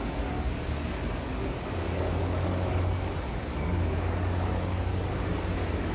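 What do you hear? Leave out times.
Steady background rumble of a running motor.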